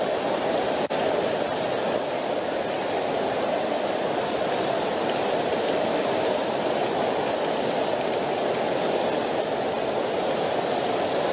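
A large congregation praying aloud all at once, many voices blending into one steady crowd sound with no single voice standing out.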